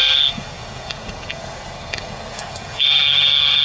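Sound box on a Dogtra e-collar transmitter buzzing: a short buzz that stops about half a second in, then a longer steady buzz starting about three seconds in. The longer buzz signals that the pager (vibration) is being used on the dog.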